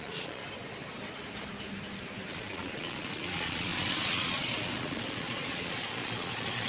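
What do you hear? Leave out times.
Road traffic noise.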